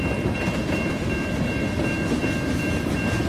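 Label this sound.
freight train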